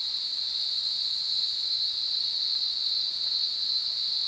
魚池鄉五城村, Taiwan - Cicada and stream sounds
Cicada and stream sounds
Zoom H2n Spatial audio
Yuchi Township, 華龍巷43號, 14 July 2016